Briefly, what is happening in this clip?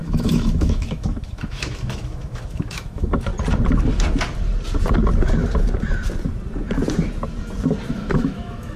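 A front door being opened and a long cardboard box bumping and scraping as it is carried into the house: irregular knocks and clicks over the rumble of handling and footsteps.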